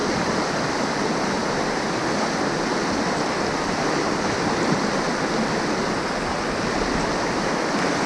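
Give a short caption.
River water flowing steadily over its bed, a continuous even rush with no breaks.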